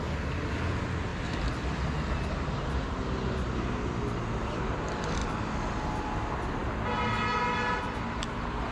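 Steady low rumble of city street traffic, with a short pitched tone lasting under a second about seven seconds in.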